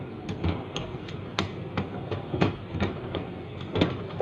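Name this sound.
fork on bowl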